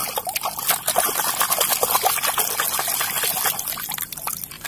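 Water splashing and sloshing as a small plastic toy bus is swished back and forth through muddy water to wash it, with many quick irregular splashes.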